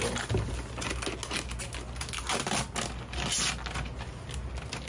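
Cardboard box and clear plastic bag being handled while a wheel is unpacked: a run of rustles, scrapes and crinkles, loudest in crackling bursts around the middle.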